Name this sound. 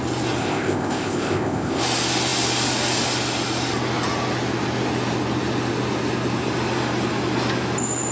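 welding arc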